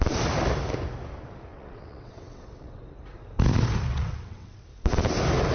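Iskra Green Goblin firework compound (25 and 30 mm calibre shells) firing, with three loud bangs, about half a second, three and a half and five seconds in. Each bang fades out over a second or more.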